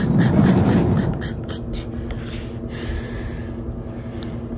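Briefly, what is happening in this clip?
Toy passenger train cars pushed by hand along a toy track.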